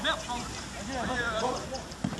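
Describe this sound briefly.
Two sharp thuds of a football being kicked on grass.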